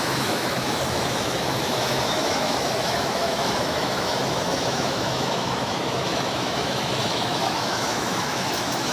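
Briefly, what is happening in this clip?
Model trains running on a holiday display layout: a steady rolling whir and clatter of wheels on track.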